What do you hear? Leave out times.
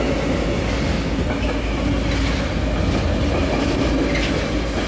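Freight train carrying lorry semi-trailers on low pocket wagons rolling past, a steady rumble of wheels on rail with some clickety-clack.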